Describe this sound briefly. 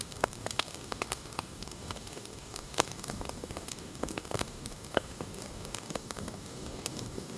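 Wood campfire crackling with irregular sharp pops.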